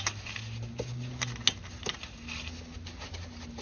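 Blue paper shop towel rustling and rubbing as oil residue is wiped from a generator housing, with several sharp clicks and scrapes from hands and towel against the parts. A steady low hum sits underneath.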